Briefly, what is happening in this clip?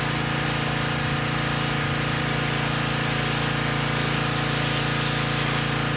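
Small vertical-shaft gasoline engine of a pressure washer running steadily, driving a new CanPump axial pump that is spraying a high-pressure water jet.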